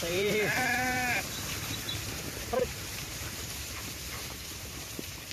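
A sheep bleats once near the start, a wavering call lasting about a second. About two and a half seconds in there is a short, sharp sound.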